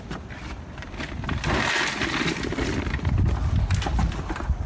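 Gravel and a loaded wheelbarrow being handled: a short rush of shifting, scraping gravel about two seconds in, then low rumbling and light knocks.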